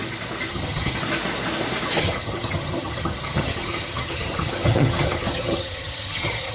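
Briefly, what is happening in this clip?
Kitchen tap running steadily into a stainless steel sink while cups and dishes are rinsed under it, with scattered knocks and clatters of dishes against the sink.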